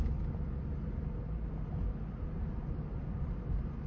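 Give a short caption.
Car driving, with a steady low rumble of engine and road noise.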